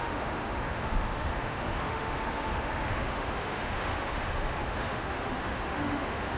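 Jet engine noise from a Boeing 737-800's CFM56-7B turbofans as the airliner moves along the runway: a steady rumble with a faint whine.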